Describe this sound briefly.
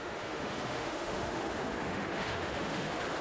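Black Sea waves breaking and washing up the shore, with wind buffeting the microphone.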